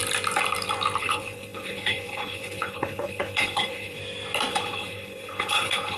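Water poured from a small glass into a ceramic bowl of sauce mixture, then a metal spoon stirring it and clinking against the bowl in scattered light taps.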